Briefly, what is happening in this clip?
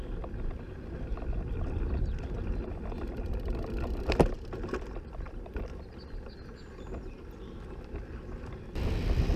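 Outdoor ride noise from a recumbent trike rolling along a paved path beside a road with car traffic: a steady low rumble with a few sharp clicks.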